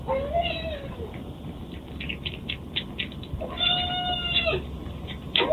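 Kitten mewing three times while it eats, each a short call that rises then falls in pitch, with faint clicking from its eating in between.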